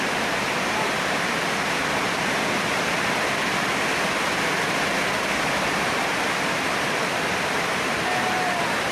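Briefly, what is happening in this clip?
Rain falling steadily, an even, continuous hiss that neither builds nor fades.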